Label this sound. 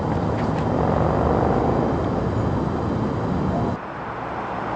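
ambient noise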